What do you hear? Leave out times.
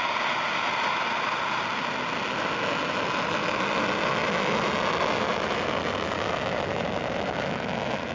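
Panavia Tornado's twin RB199 turbofans running on full reheat through the take-off roll.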